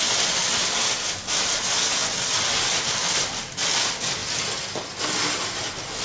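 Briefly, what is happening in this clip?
Sheets of newspaper rustling and crinkling as they are gathered up off a floor.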